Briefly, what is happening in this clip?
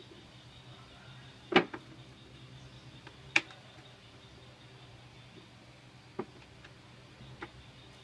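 Hard plastic clicking and knocking as a clear plastic jar is handled and worked with small hand tools: about ten sharp, separate clicks at irregular intervals.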